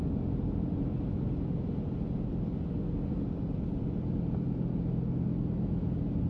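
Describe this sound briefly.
Steady in-cabin drone of a car driving on a snow-covered highway: low engine hum and tyre rumble.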